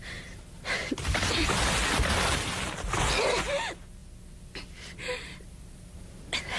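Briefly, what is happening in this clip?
A girl's gasps and strained breaths, a series of short breathy sounds with a few louder ones, amid scattered short noises.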